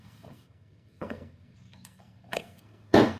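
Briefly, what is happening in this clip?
Irregular metallic clanks, clicks and knocks of tools and parts being handled.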